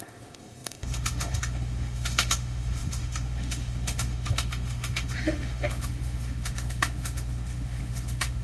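Hamster nibbling food held in its paws: an irregular run of tiny sharp clicks over a steady low hum, starting about half a second in.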